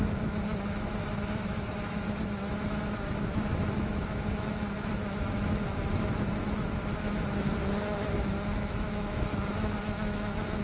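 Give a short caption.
Electric motor and propeller of a radio-controlled aircraft running steadily, a buzzing hum heard from its onboard camera.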